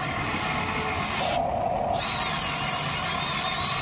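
Motors of a Huina RC excavator whining as the arm and bucket dig through wet mud, the pitch wavering with the load. A stronger lower note comes briefly about one and a half seconds in.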